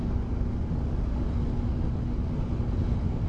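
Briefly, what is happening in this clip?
Motorcycle riding at highway speed: wind buffeting the microphone over a steady engine drone with one even tone.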